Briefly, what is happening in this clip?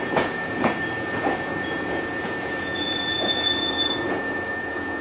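Inside a Hankyu 6300-series train car standing at its terminus: a steady high-pitched tone over low rumbling ambience.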